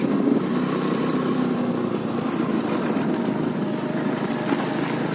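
Motorcycle engine running steadily as the bike rides slowly along.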